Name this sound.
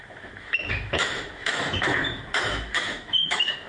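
sword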